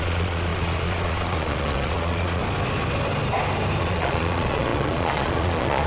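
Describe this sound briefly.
JNR Class DE10 V12 diesel-hydraulic locomotive pulling away with a train.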